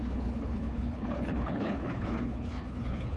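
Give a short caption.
Hyundai 220-class hydraulic excavator's diesel engine running steadily with a low hum.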